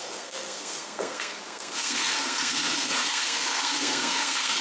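A hand stirring folded paper slips in a glass bowl: a loud, crackly rustling in repeated strokes from about two seconds in, after quieter paper handling.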